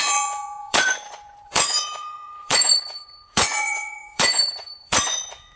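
Seven pistol shots from a Walther PPQ SC subcompact, a little under a second apart, each followed by the ringing clang of a steel target plate being hit, the plates ringing at different pitches.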